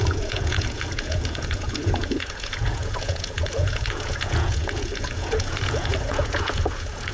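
Underwater sound through a camera's housing: a low, fluttering rumble of moving water with sharp clicks and crackles scattered throughout.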